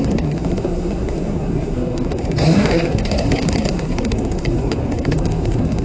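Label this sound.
room noise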